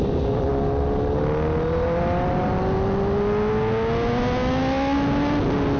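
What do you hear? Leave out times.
Honda CBR1000RR Fireblade's inline-four engine running while the bike is ridden.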